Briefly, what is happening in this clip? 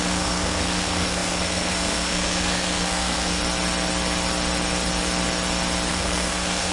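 Steady electrical hum with higher buzzy overtones over a soft hiss, unchanging, with nothing else standing out.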